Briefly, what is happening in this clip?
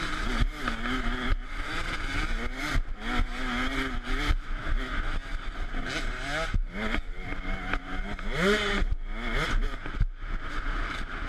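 KTM 150 SX two-stroke dirt bike engine ridden hard, revving up and down over and over as the rider works the throttle on a fast trail. Frequent knocks and rattles from the bumpy ground, with wind rush, on the onboard microphone.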